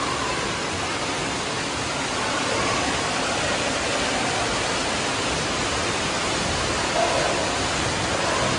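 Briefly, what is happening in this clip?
Steady rush of water from an artificial rock waterfall pouring into a shallow wading pool, with faint children's voices now and then.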